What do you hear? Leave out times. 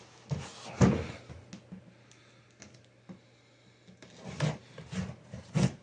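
Hands handling a cardboard shipping box: scattered knocks, taps and rubbing.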